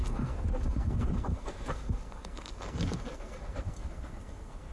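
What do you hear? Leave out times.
Labrador puppy panting close to the microphone.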